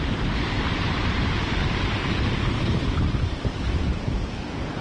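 Sea surf breaking and washing up over a pebble beach in a steady wash, with wind buffeting the microphone.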